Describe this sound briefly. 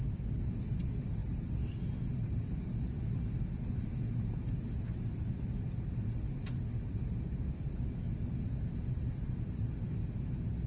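Cabin noise inside an Airbus A330-323 airliner descending on approach with flaps extended: a steady low rumble of its Pratt & Whitney PW4000-series engines and airflow, with a faint steady high whine over it.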